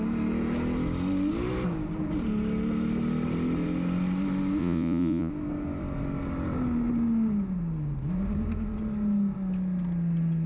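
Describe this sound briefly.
Turbocharged Toyota 7M-GTE inline-six in a VK Commodore sprint car, heard from inside the cabin, pulling away hard and being driven flat out.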